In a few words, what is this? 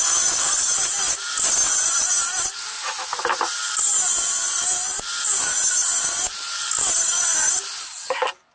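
angle grinder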